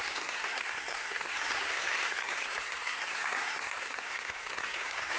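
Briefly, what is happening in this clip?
Large audience applauding, a steady dense clapping.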